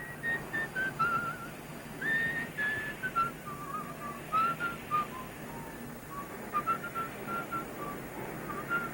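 A high single-line tune: short held notes stepping up and down, some with a slight waver, over a faint low background.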